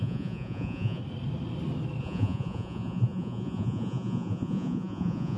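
Steady low rumble of classic V8 car engines running at low speed as cars roll past, among them a Ford Mustang 5.0. A faint high tone wavers slowly up and down over the rumble.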